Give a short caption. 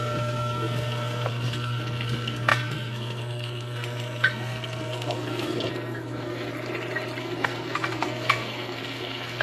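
FELI NBM-200 grinding machine running with a steady low hum, its grinding discs churning diced yam into a wet paste, with occasional sharp clicks.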